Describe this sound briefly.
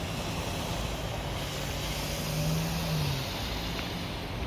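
Cars driving through deep floodwater.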